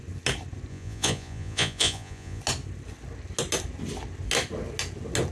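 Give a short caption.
Metal spoon clinking and scraping against a glass jar as fabric is pushed down into it.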